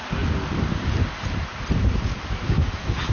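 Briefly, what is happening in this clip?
Fire engines running, heard first as an irregular low rumble. After a cut it becomes a steady loud hiss over a low engine hum.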